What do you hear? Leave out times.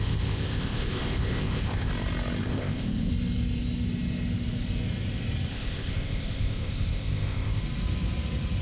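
Radio-controlled model helicopter flying aerobatic practice manoeuvres: the steady whine of its motor and spinning rotor blades, shifting in pitch as it moves about the sky.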